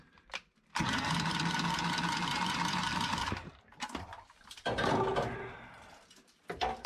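Milwaukee M12 cordless copper tubing cutter running steadily for about two and a half seconds, starting about half a second in, as it cuts through copper pipe. A shorter burst of sound follows about four and a half seconds in.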